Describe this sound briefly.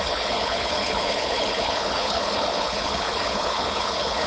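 Handheld butane-propane blowtorch flame burning steadily, a constant rushing noise without change in level.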